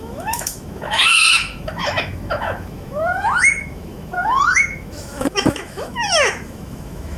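Caged ring-necked parakeets, an Indian ringneck and an Alexandrine, calling in a run of short squeaky notes that rise in pitch. One harsher, noisy screech comes about a second in, and a sharp click comes past the middle.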